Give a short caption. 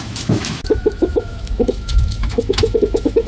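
Domestic hens clucking, in quick bursts of short clucks.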